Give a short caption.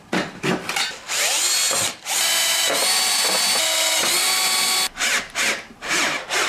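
Cordless drill-driver driving screws through the plastic base of an upright vacuum cleaner into a wooden batten, in long steady whines with short stops between. Before that come quick back-and-forth strokes of a hand saw through the wooden batten.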